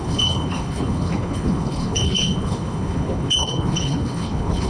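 Marker pen squeaking against a whiteboard while words are written, in three short clusters of high chirpy squeaks: about half a second in, around two seconds in and again around three and a half seconds in.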